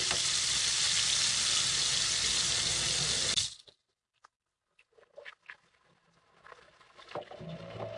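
Threadfin bream frying in hot oil in a nonstick pan: a loud, steady sizzle that cuts off abruptly about three and a half seconds in. After that it is much quieter, with a few faint clicks.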